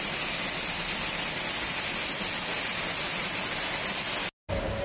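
Torrential tropical-storm rain and wind, a steady, even, loud rush of downpour. It cuts off abruptly near the end, giving way to quieter wind noise with a thin wavering whistle.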